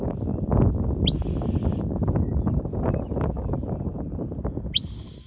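A sheepdog handler's whistle commands: a short rising chirp, then two sharp whistles that each rise and hold high for about a second, the last near the end. A steady low rushing noise runs underneath.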